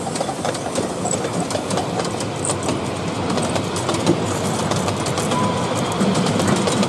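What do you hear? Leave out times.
A 10¼-inch gauge GCR D11-class 4-4-0 steam locomotive and its passenger coaches running past.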